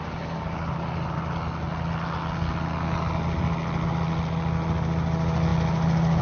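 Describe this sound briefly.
MTO Sport autogyro's engine and propeller droning as the aircraft flies in low, the steady hum growing steadily louder as it approaches.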